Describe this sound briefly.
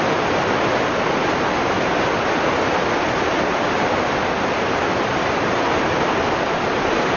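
Waterfall pouring: a steady, even rush of falling water with no change in level.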